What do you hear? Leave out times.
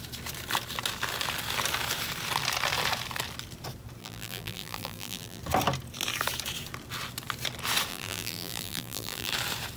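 Dry floral foam dusted with gym chalk and baby powder being crushed and crumbled by hand.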